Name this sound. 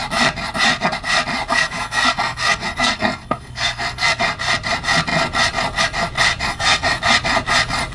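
file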